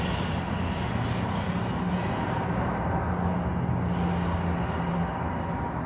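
Steady low mechanical hum over a faint even background noise, with no distinct events.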